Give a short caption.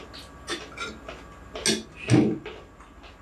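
Close-up eating sounds: chewing a mouthful of rice, with many short wet mouth clicks and smacks.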